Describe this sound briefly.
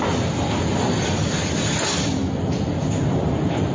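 Storm wind and heavy seas heard from a container ship's deck: a steady rumbling noise.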